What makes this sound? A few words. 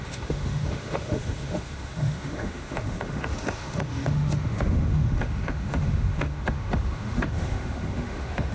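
cleaver chopping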